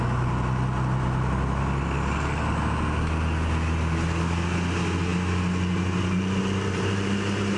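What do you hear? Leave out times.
First-gen Dodge Ram's 5.9 12-valve Cummins diesel running steadily under way, heard from inside the cab over road noise.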